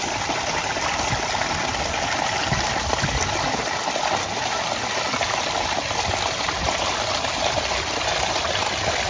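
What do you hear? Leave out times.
Water running and splashing over small stone drops in a rock-lined backyard stream and waterfall, a steady rushing trickle.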